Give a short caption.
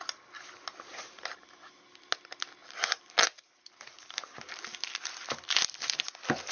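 Clear plastic shrink wrap crinkling and tearing as it is pulled off a sealed trading-card box, with many sharp, irregular crackles.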